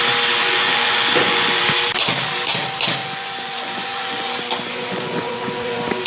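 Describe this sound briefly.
Pneumatic nail gun firing nails into a plywood board.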